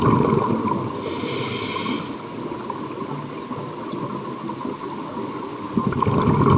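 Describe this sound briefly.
Scuba breathing through a regulator, heard underwater.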